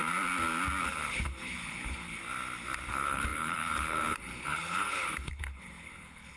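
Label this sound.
dirt bike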